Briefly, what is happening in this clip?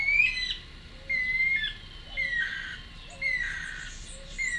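Guira cuckoo calling.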